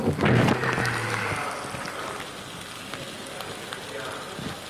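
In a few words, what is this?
frying food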